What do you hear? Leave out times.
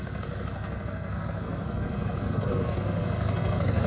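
Cattle lorry's diesel engine and tyres on a wet road.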